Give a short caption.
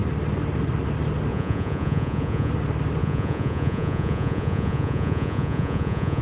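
A vehicle engine idling steadily, heard from inside the cab.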